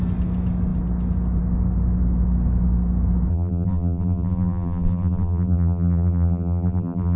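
Boat motor running steadily with a low, even hum, plus a few light clicks about three and a half to five and a half seconds in as a baitcasting reel is handled.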